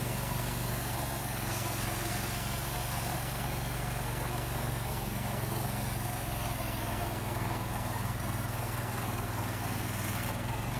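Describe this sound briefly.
Small gasoline engine of a sawmill running steadily.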